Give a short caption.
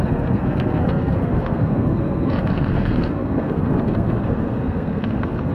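Wind rushing over the microphone and road noise from a moving bicycle, a steady low rush.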